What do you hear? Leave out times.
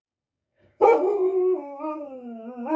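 A dog howling.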